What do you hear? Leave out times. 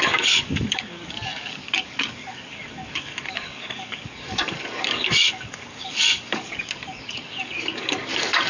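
Kirloskar single-cylinder diesel engine, freshly rebuilt with new piston rings and head gasket, being started: a few clicks and knocks.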